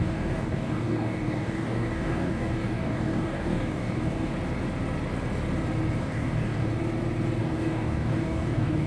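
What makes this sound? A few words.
tractor engine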